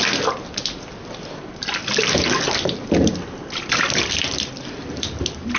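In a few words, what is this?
water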